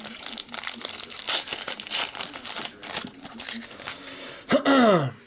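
Foil trading-card pack wrapper being torn open and crinkled by hand, a dense run of crackling. Near the end comes a brief, loud voiced sound, a short hum or word.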